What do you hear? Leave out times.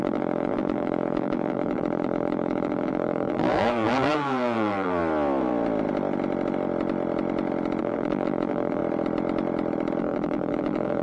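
McCulloch Pro Mac 700 two-stroke chainsaw with a 28-inch bar running at high revs in the cut.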